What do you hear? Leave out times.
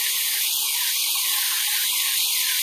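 Diced Spam, onions and mixed vegetables frying in a skillet, making a steady sizzling hiss.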